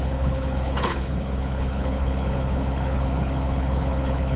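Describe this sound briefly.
Yanmar mini excavator's diesel engine running steadily while its hydraulic boom lifts a concrete block on a chain.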